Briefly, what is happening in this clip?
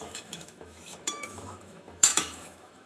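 A steel spoon stirring and scraping thick, reducing colostrum milk sweet in a stainless-steel pot, with irregular sharp clinks of metal on metal.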